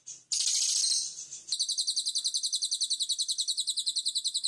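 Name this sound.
lovebird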